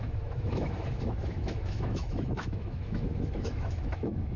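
Strong wind buffeting the microphone on a small boat, a low steady rumble, with water slapping against the hull in short irregular splashes.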